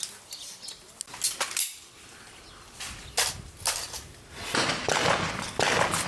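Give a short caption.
Shotgun shots on a trap range: a string of sharp reports at irregular spacing, some fainter than others, each with a short echo.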